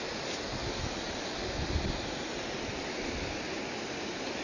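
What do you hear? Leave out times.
A steady rush of water with the sound of surf and of water running over rock.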